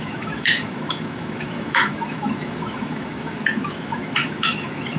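Wooden spatula and plastic spoon stirring and tossing shredded chicken in a nonstick frying pan, knocking against the pan: two sharper knocks in the first two seconds, then several lighter taps.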